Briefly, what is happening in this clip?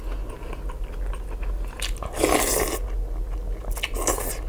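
Close-miked eating of borscht.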